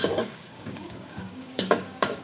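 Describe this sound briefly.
Sliced onions sizzling as they fry in oil in a metal pot, stirred with a metal ladle that scrapes and clatters against the pot.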